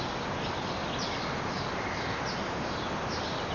Sherwood Forest - Wind in the Trees
On a cloudless clear blue day, wind high in the trees creates a wash of white noise. It's a precursor of change -- by the time the recording is finished the sky is clouded over and threatening to rain.
Major elements:
* Nothing happens. And yet...
Washington, United States of America, June 2002